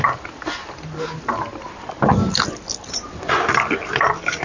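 A man chewing and smacking his lips over a mouthful of rice and meat, picked up close by a clip-on microphone. Irregular wet clicks and smacks come in clusters, busiest about two seconds in and again in the second half.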